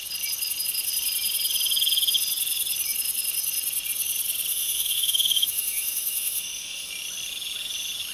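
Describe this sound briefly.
Insects calling in a shrill, steady chorus.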